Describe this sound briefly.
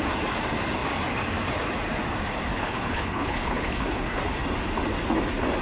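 Freight train rolling past.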